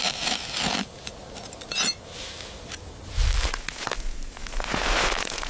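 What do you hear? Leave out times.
Crunching, rustling and scraping of loose soil worked by hands and a metal wrench.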